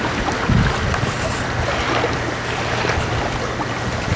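Steady wind rumble on the microphone over choppy lake water lapping at a small open boat, with a faint low knock about a second in and a few light clicks.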